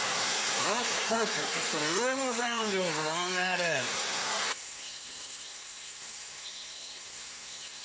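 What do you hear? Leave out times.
Router mounted in a router table running steadily with a constant whine, cutting a quarter-inch round-over along the edges of oak boards.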